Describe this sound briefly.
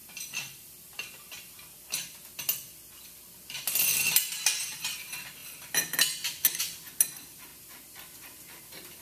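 Metal bolts, brackets and a wrench clinking and clattering against a metal pump housing as bolts are fitted and snugged hand tight. The clinks come in scattered clusters.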